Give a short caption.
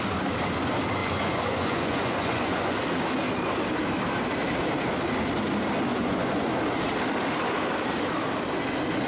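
Double-stack intermodal freight train rolling past close by: a loud, steady rush of steel wheels on rail with clickety-clack over the joints.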